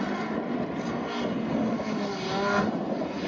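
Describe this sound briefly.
Peugeot 306 rally car's engine at high revs on a special stage.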